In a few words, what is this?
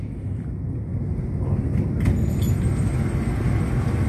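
gunshot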